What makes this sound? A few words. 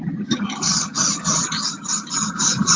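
spray paint can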